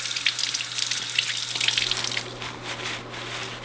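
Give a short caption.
Kitchen faucet running into a sink.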